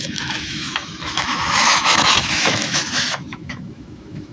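Paper pages of a hand-drawn picture book being turned: a rustling scrape of paper for about three seconds with a few sharp clicks in it, then a couple of faint ticks near the end.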